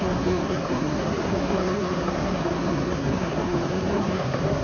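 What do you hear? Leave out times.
A swarm of honeybees clustered at the entrance of a wooden bait hive, many wings making a steady, even hum.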